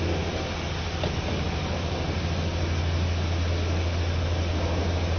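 Echo CS-355T two-stroke top-handle chainsaw idling steadily with a low, even hum after a cut.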